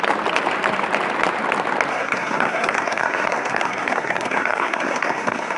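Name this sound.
applause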